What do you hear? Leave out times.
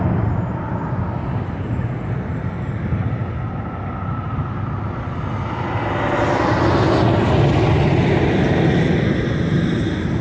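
Semi-trucks' diesel engines and tyres passing on the road, swelling and fading as each rig goes by.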